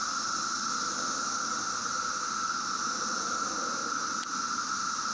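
Dense chorus of periodical cicadas (Brood XIII): a steady, unbroken drone held on one pitch, with a fainter high hiss above it. A single sharp click about four seconds in.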